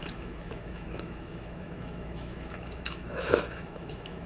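Close-up eating sounds of a person eating misua noodle soup from a plastic spoon: faint chewing and small mouth clicks, with a louder slurp off the spoon about three and a half seconds in.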